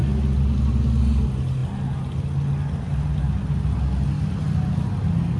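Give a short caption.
A low, steady engine drone whose pitch shifts now and then.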